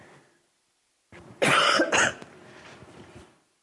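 A person coughing: one short double cough about one and a half seconds in, loud and harsh.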